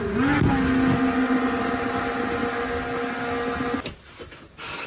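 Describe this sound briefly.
A small electric motor running with a steady hum.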